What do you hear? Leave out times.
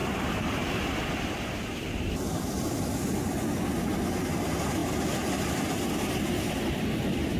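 Ocean surf breaking and washing up a sandy beach: a steady rushing that swells and eases.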